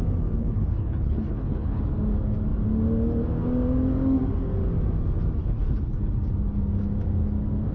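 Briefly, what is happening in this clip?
Porsche 997 GT3 RS's naturally aspirated flat-six engine, heard from inside the cabin, pulling through the gears. Its pitch climbs under throttle and falls back several times, over a steady low road rumble.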